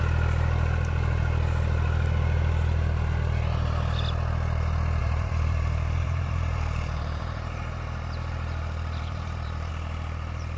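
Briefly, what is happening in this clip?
Ghazi 65 hp tractor's diesel engine running steadily under load as it pulls a mounted disc harrow through the soil, a deep even hum.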